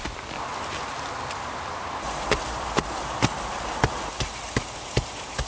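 Wooden digging stick striking and prying into a clay bank: sharp knocks about twice a second, starting about two and a half seconds in.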